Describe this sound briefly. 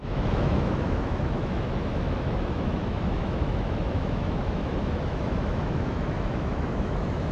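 Steady rushing noise of moving water below a dam, with wind on the microphone.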